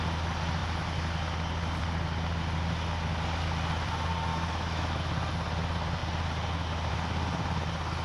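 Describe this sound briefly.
NH90 tactical transport helicopter running steadily on the ground, its twin turboshaft engines driving the main and tail rotors at a constant pitch.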